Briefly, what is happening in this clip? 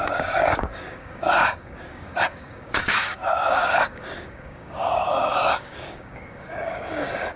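Pneumatic grease gun on an air hose firing in short, separate bursts, each a spurt of hiss, with several sharp cracks among them, as it pumps grease into the tractor's front axle grease fittings.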